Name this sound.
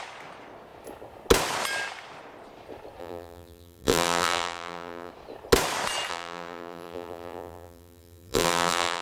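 rifle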